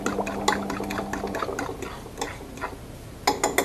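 Fork beating eggs and cream in a bowl: quick rhythmic ticks of the tines against the bowl, about five a second, thinning out halfway through, then a few louder sharp clinks near the end. A low steady hum underneath stops about one and a half seconds in.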